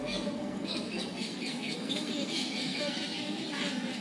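Small birds chirping outside: a rapid series of short, high chirps over a faint steady background.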